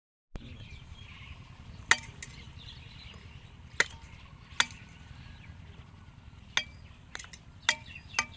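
Hooked iron blade chopping and shaving a thin wooden stick: about ten sharp, irregular cuts, some with a short metallic ring.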